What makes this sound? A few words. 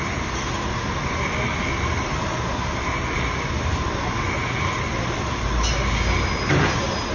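gas torch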